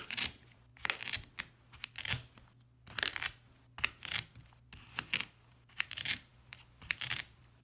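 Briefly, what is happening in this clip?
Knife blade cutting through packed sand on a mirror: a long run of short, crisp crunches, one cut after another.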